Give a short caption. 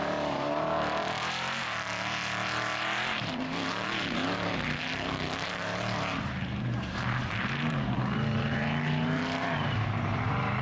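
Mega truck's engine revving hard, its pitch surging up and down again and again as the throttle is worked.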